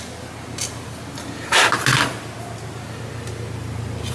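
Two short cutting strokes on a small plastic model-kit part about two seconds in, trimming away an ejector pin mark, after a few faint clicks. A faint low drone from a distant helicopter builds near the end.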